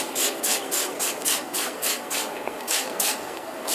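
Trigger spray bottle squirting water onto hair: a quick run of short hissing squirts, about four a second, with a short pause a little past three seconds in.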